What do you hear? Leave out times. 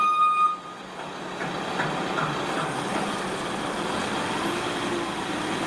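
Caterpillar TL1055C telehandler's diesel engine running.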